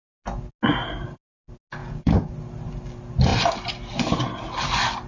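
Rustling and scraping of artificial boxwood stems and deco mesh being handled as the stems are pushed into a floral block. A single sharp click comes about two seconds in.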